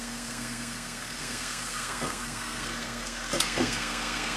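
Plastic IV fluid bag and tubing being handled as the bag is spiked and the air is cleared, with a few faint clicks and crinkles around three and a half seconds in, over a steady room hum.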